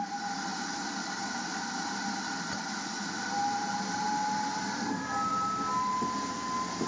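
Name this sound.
steam locomotive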